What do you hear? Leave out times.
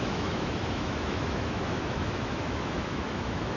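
Sea surf breaking and washing over rocks in a continuous rushing wash.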